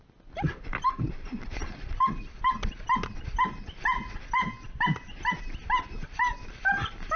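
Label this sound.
dog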